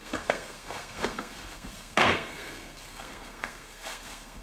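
Handling noises: a scatter of light clicks and knocks, with one sharper, louder knock about two seconds in.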